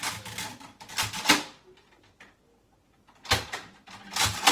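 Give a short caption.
Rapid runs of plastic clicks and rattles from a Nerf blaster being handled and loaded with foam darts. They come in two bursts.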